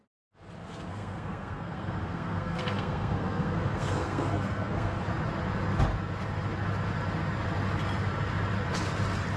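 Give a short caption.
Steady drone of a commercial kitchen's extraction canopy and equipment, with a low hum, and a few sharp clinks of metal tongs against a stainless-steel bowl of chips.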